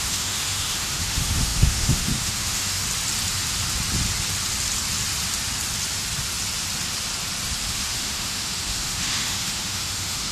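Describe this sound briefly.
Heavy rain falling steadily, an even dense hiss.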